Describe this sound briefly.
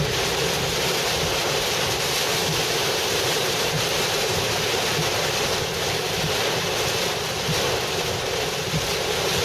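Heavy rain falling hard on a car's roof and windshield, heard from inside the cabin: a steady rush that swells and eases in waves.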